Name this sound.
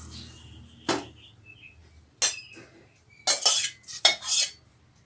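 spoon on pot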